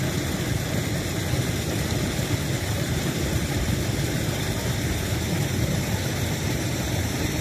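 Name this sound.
flowing water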